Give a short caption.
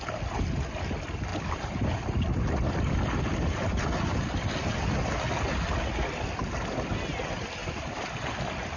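Wind-driven waves lapping and splashing against shoreline rocks, with wind gusting across the microphone.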